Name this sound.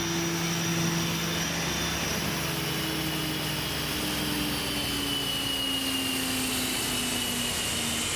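RC helicopter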